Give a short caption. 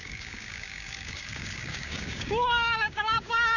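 Wind buffeting an action camera's microphone and a mountain bike rolling over a dirt trail, a steady low rumble.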